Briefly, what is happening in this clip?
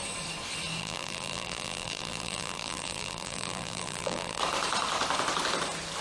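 Water pouring and splashing over a soapy German Shepherd as she is washed by hand.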